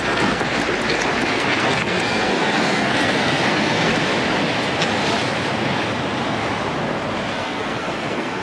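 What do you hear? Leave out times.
Steady rushing noise of wind buffeting a body-worn camera's microphone, mixed with surf washing over shoreline rocks, with a few light clicks along the way.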